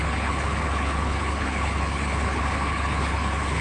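Sewer-cleaning truck's engine and pump running steadily: a loud, even low drone with a thin steady whine over it.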